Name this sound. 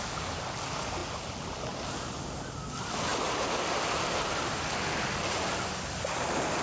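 ocean waves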